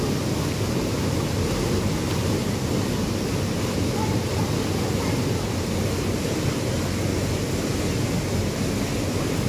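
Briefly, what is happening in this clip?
Small waterfall and river rapids rushing steadily, a loud even roar of water.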